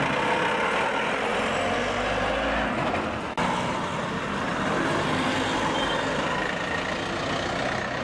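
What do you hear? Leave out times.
Road traffic going past close by: a bus, motorbikes and cars driving by with engine and tyre noise.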